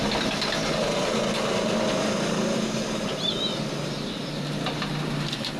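Steady low hum of an engine running in the background, its pitch stepping down about halfway through. Over it, faint scattered ticks, likely doves pecking grain on gravel, and one brief small-bird chirp about three and a half seconds in.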